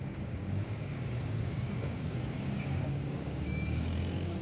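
Street ambience dominated by a motor vehicle's engine running, a low rumble that grows a little stronger in the second half.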